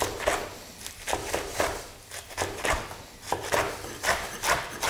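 Chef's knife slicing through blanched, squeezed spinach and striking a plastic cutting board in a steady rhythm of about three cuts a second.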